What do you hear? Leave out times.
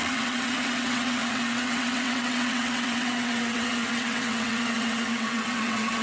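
Countertop jug blender running steadily, blending a thick cornmeal pancake batter.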